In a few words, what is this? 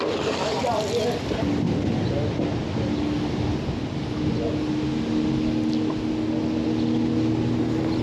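trolling motor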